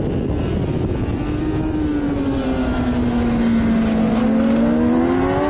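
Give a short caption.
Honda CBR600 inline-four engine racing at high revs.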